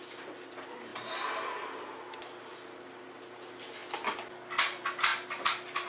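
Footsteps on a hardwood floor: a quick run of sharp taps, about two a second, in the last two seconds, over a faint steady hum and after a brief soft rustle about half a second in.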